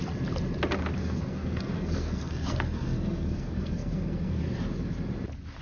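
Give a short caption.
Twin Mercury Verado V8 outboards idling with a steady low hum, under the clicks and splashes of a wet cast net being hauled and gathered aboard.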